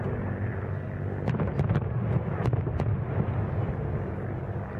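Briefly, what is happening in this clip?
Large aerial fireworks display.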